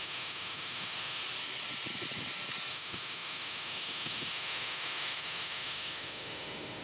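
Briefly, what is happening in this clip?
Angle grinder grinding down the welded, closed end of a 2-inch schedule 40 steel pipe.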